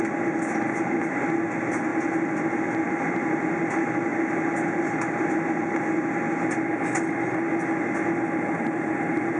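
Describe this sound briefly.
Steady cabin noise inside a Boeing 777-300 in flight, heard at the window beside the wing-mounted jet engine: a constant roar of engine and airflow with a steady low hum running through it.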